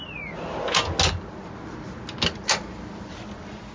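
Storage drawer and hinged hatch door in a boat's fiberglass console being worked: a short falling squeak as it opens, then a sharp knock and a double knock about a second in, and two lighter clicks a little later.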